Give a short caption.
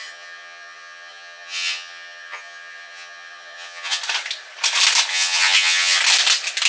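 Handling clatter of small metal objects, light clicks and rattles, around a homemade aluminium-can alcohol stove as it is readied for fuelling. A few single clicks come first.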